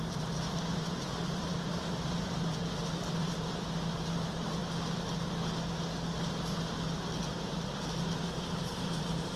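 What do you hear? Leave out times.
Small cold milling machine (Wirtgen W 50) running steadily, its diesel engine and milling drum making a constant low hum over an even mechanical rumble.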